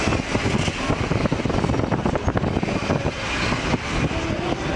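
Vario LF low-floor tram under way, heard from inside: a steady running rumble with many small clicks and rattles from the wheels and body.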